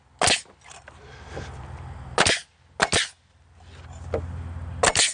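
Pneumatic nail gun driving nails through a wooden fence picket into its backer rails: six sharp cracks in three pairs, the two shots of each pair well under a second apart and the pairs a couple of seconds apart.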